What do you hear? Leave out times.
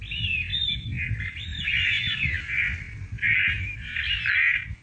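Ducks quacking in rapid runs of short calls, repeated throughout.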